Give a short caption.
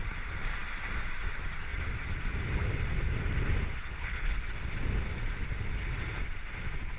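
Strong, gusty storm wind buffeting the microphone near a tornado.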